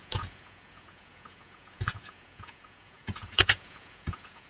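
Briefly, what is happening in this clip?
Typing on a computer keyboard: short runs of clicking keystrokes with pauses between them.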